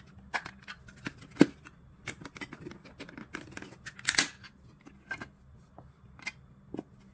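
Clicks and scraping of plastic as a small screwdriver pries open the snap-fit case of a 24 V switch-mode power supply, with several sharp snaps of the latches. The loudest snap comes a little under one and a half seconds in, and a longer scrape about four seconds in.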